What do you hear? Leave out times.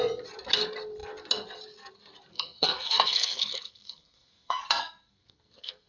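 Steel ladle stirring thin buttermilk-and-gram-flour kadhi mixture in a metal pot.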